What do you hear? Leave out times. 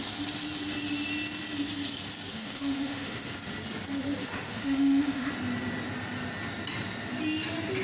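Steady rushing noise of a commercial kitchen's extractor hood and a lit gas burner under a saucepan.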